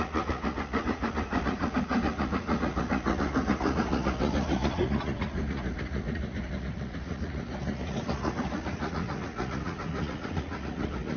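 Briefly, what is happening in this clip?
Steam locomotive 2890 'Douglas' passing at work with a train of passenger coaches.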